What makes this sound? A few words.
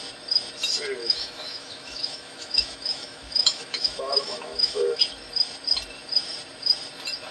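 insects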